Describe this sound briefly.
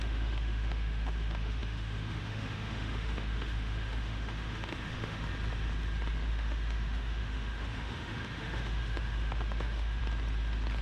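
Steady heavy rain falling and pattering on hard surfaces, with a deep steady rumble underneath.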